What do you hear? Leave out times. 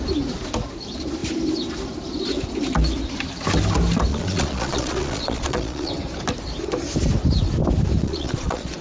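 Racing pigeons cooing in a loft: a continuous low, wavering cooing.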